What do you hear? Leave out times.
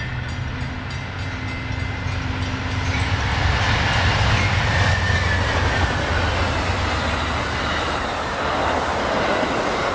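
Amtrak Empire Builder approaching and passing behind two GE P42DC diesel locomotives, their engines humming as they come near.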